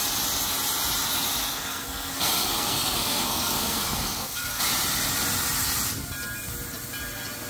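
Frisco 1630, a 2-10-0 Decapod steam locomotive, moving slowly with its cylinder cocks open: loud hissing steam in long surges that shift every couple of seconds, over the low rumble of the running gear.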